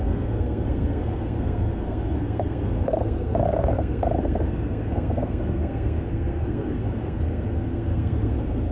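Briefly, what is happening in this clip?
Steady low rumble of road and engine noise heard from inside a moving car.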